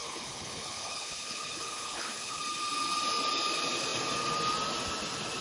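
Electric motors of a LEGO model locomotive running, a steady whine that rises slightly in pitch over a noisy rush of the running gear. It gets louder from about halfway in, as the train passes close by.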